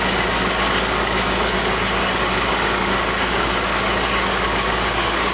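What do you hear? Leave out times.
Band sawmill running steadily as its blade rips lengthwise through a teak board, an even machine drone with no pauses.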